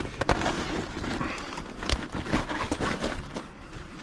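Handling noise: rustling, with a few sharp knocks about half a second in and again about two seconds in, as speared crayfish are moved around in a container of ice.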